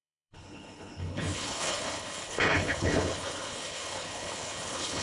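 Ridge gourd curry sizzling in a pot, a steady hiss, with one sharp knock about two and a half seconds in and a wooden spoon stirring through the thick masala. The sound drops out for a moment just after the start.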